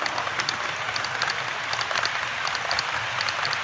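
Model trains running on the layout's track: a steady crackling rumble of small metal wheels on rail, dotted with quick repeated clicks.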